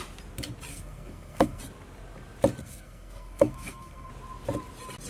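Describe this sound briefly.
Cleaver chopping cooked squid on a wooden cutting board.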